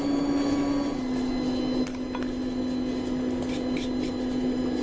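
Steady mechanical hum that drops slightly in pitch about a second in, with a few faint clicks and taps.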